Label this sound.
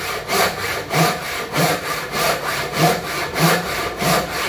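hand saw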